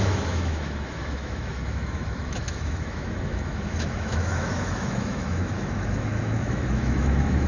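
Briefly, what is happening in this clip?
Steady engine and road rumble heard inside a moving car's cabin.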